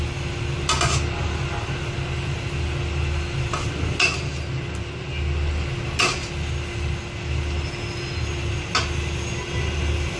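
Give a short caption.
A spatula stirring shrimp in a steel wok of simmering sauce, scraping the pan and knocking against it in irregular sharp clicks, over a steady low hum.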